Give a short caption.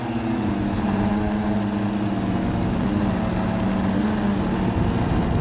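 Graupner X-44 RC model aircraft's motors and propellers, recorded from its onboard camera. A steady whine with several tones that waver slightly in pitch, over air rushing across the microphone.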